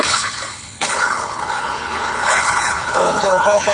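Skateboard on concrete: a light pop just after the start, then one loud slap about a second in as the board lands, most likely at the bottom of a stair set, followed by the wheels rolling on pavement. People's voices come in near the end.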